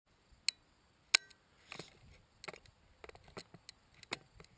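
A crossbow being handled and loaded: a series of sharp clicks and knocks as a bolt is set onto the rail.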